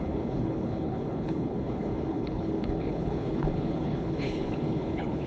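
Steady background hum of a parking garage, with a faint steady tone and a few soft, scattered clicks.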